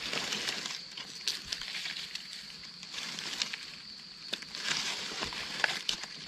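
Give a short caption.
Rustling and crunching in dry forest leaf litter from footsteps and handling, in irregular clusters, over a steady high-pitched drone of insects.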